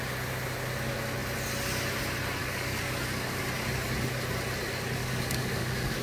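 An engine running steadily with a low, even hum, and a faint click about five seconds in.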